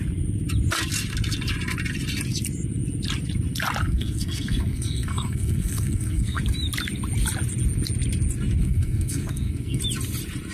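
Hands working a tangled gill net in shallow muddy water: small splashes and clicks, with a sharp click about half a second in, over a steady low rumble. A few short high chirps and a thin high steady tone that stops partway through.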